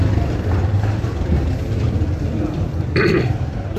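Steady low hum of street background noise, with one short breathy vocal sound from the interviewee about three seconds in.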